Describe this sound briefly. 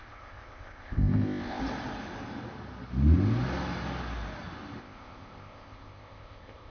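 Cold start of a 2018 Ford F-150's 2.7L twin-turbo EcoBoost V6 fitted with a K&N cold air intake.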